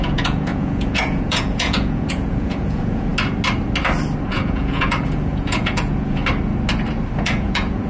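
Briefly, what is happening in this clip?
Metal clinks and taps of a wrench working bolts on a steel machine frame, coming in short irregular clusters of a few clicks, over a steady low hum.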